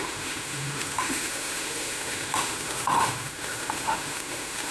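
Steel spatula stirring and scraping cluster beans and peanut powder around a frying pan over a low, steady sizzle, with a few sharp clinks of the spatula on the pan, the loudest about three seconds in.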